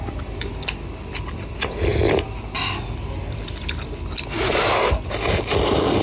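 Eating instant noodles from a metal bowl: utensils click and scrape against the bowl a few times, and several short, loud bursts of noodle slurping come about one and a half seconds in and again near the end.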